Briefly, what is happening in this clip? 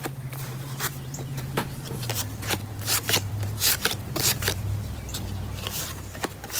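1975 Topps baseball cards being handled and sorted: a string of faint, irregular clicks and rustles of card stock being picked up, flipped and set down. A low steady hum lies underneath.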